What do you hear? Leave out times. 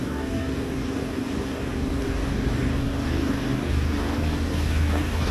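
Adventure motorcycle engine running steadily while riding.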